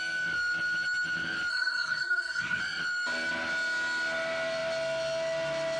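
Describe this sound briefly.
Amplified electric guitar feedback.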